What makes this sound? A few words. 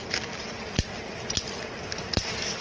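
comb cutting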